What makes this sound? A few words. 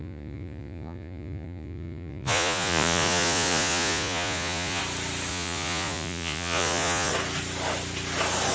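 water spray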